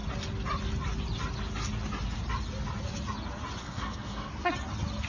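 A dog barks once, short and sharp, a little past four seconds in, with faint short high sounds scattered before it over a steady low rumble.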